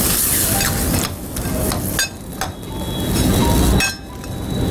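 A spatula stirring drumstick pieces and onions in a brass kadai, with a sizzle and the spatula scraping and clinking on the metal pan. The sizzle swells louder and then stops suddenly about four seconds in.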